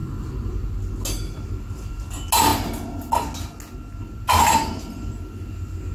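An African grey parrot playing in its metal cage makes a few sharp knocks and rattles. The loudest come about two and a half and four and a half seconds in, each dying away quickly.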